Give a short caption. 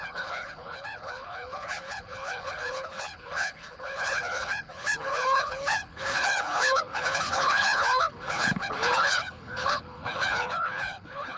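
A flock of Canada geese honking, many calls overlapping. The honking grows louder and busier as the flock comes in.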